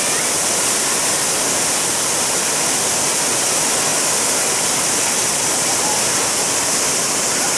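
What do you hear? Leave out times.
Small waterfall pouring over rock ledges into a shallow stream: a steady rushing splash of falling water.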